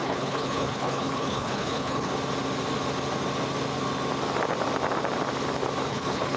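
Robinson R44 helicopter in flight, heard from inside the cabin: the steady drone of its six-cylinder Lycoming piston engine and rotors, with a constant low hum.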